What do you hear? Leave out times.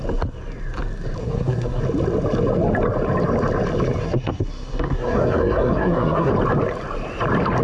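A diver's breathing underwater, heard close up.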